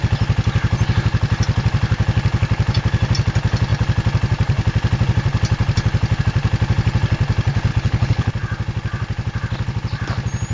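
ATV engine idling with an even, steady pulse, a little quieter about eight and a half seconds in. A few faint metal clinks come from the chisel plow's steel tines as they are handled.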